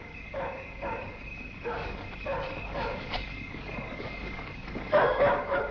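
Dogs barking repeatedly in short calls, louder toward the end, over a steady high chirring of crickets.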